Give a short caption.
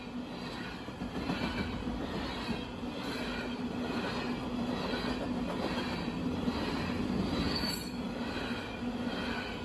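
Union Pacific freight train led by five diesel locomotives, passing at speed.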